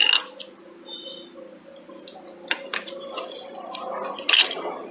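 Small clicks and taps from handling a small hinged wooden box and the clear plastic case inside it. A few come near the start, a couple around three seconds in, and the loudest about four and a half seconds in. A faint steady low hum runs underneath.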